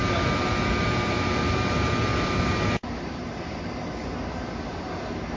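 Korail 8200-class electric locomotive standing with its equipment running: a steady loud hum with several constant whining tones from its cooling blowers and electrics. About halfway through it cuts off abruptly to a quieter, steady background hum.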